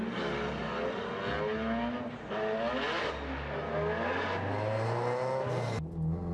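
Toyota AE86 Levin with a swapped-in 2-litre 3S-GE four-cylinder on individual throttle bodies pulling away, its revs climbing and dropping several times. About five and a half seconds in, the sound cuts suddenly to a steadier, lower engine note heard inside the cabin.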